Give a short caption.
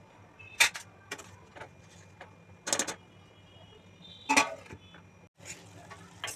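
A steel spoon stirring and scraping a thick vegetable mix in a stainless steel kadai, with irregular clinks and knocks of metal on the pan, some of them ringing briefly.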